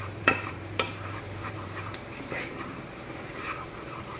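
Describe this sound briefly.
A wooden spatula stirring and scraping in a nonstick frying pan while butter sizzles.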